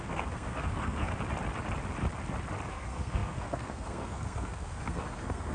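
Wind buffeting the microphone: a steady rushing noise with a heavy low rumble and small crackles throughout.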